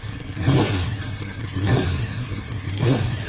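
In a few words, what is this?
motorcycle exhaust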